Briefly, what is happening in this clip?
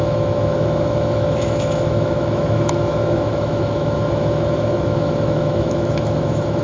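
Steady mechanical hum of a motor or engine running, several even tones held without change.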